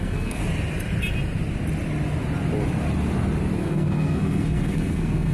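Steady hum of road traffic passing, a low engine drone with no single loud event.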